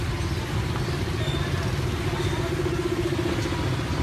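A small engine running steadily nearby, a low, even rumble with a faint click about a third of half a second in.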